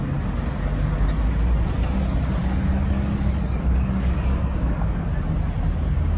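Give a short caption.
Street traffic: a car or van engine running past, over a steady low rumble.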